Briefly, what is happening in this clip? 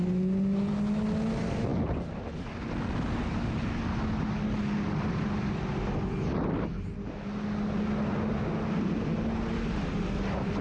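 Onboard sound of a BMW S1000RR inline-four sport bike riding at motorway speed: a steady engine note under heavy wind rush, the pitch climbing slowly as it pulls.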